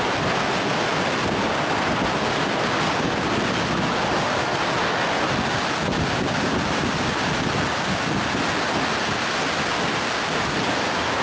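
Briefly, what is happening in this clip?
Heavy downpour.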